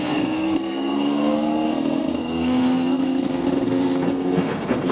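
Motorcycle engine accelerating: its pitch rises for a couple of seconds, holds steady, then turns rougher near the end.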